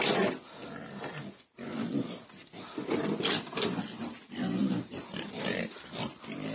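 Black village pigs grunting and squealing in a pen, hungry and waiting to be fed. There is a loud squeal right at the start, then short grunts about once a second.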